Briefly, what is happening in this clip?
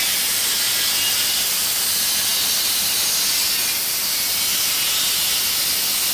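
Angle grinder with a cut-off disc slicing through the corrugated steel wall of a shipping container.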